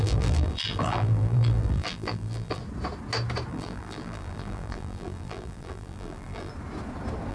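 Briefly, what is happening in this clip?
Irregular knocks, clicks and clunks of metal as the BMW E60's one-piece exhaust system is shifted back under the lifted car.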